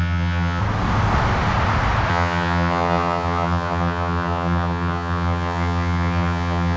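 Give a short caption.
Outdoor road traffic: a steady low engine hum under a wash of traffic noise.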